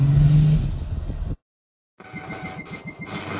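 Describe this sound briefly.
A turbocharged truck engine accelerating.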